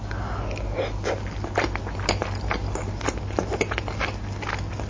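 A person chewing a mouthful of boiled pelmeni, with many short wet mouth clicks and smacks.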